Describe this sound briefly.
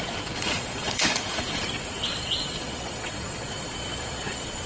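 Forest ambience with a faint steady high tone and a few short bird chirps.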